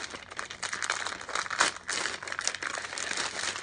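Brown paper bag crinkling and rustling as it is unfolded and opened by hand, a continuous stream of papery crackles.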